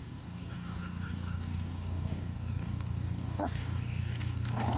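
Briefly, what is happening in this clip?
Small dog giving a steady low warning growl at other dogs.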